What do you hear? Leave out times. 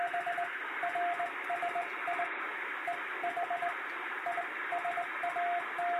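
Hand-keyed Morse code in English letters, sent as five-letter code groups: a single steady beep keyed on and off in dots and dashes from the radio, over a constant hiss of radio noise.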